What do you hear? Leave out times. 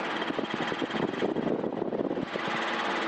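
Helicopter engine and rotor running in flight: a dense, steady drone with a few brief dips in level.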